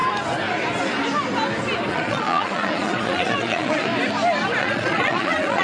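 A crowd of many voices shouting and talking over one another, with no single speaker standing out.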